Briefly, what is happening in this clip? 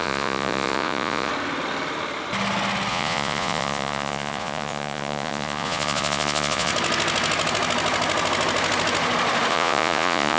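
Tractor engines running at shifting speeds, loud throughout, with a rapid rattling firing beat. The sound changes abruptly several times.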